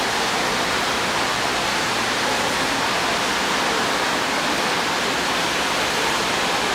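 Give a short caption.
Steady rushing noise with a faint low hum from a Korail Class 311000 electric commuter train standing at the platform, its onboard equipment running.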